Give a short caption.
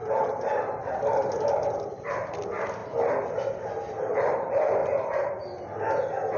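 Shelter dogs barking and yipping without a break, the barks overlapping into a steady din.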